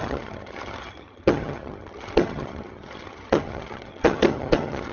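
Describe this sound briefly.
Fireworks going off.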